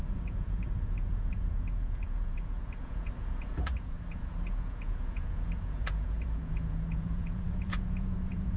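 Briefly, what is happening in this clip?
Car engine and tyre rumble heard from inside the cabin while driving.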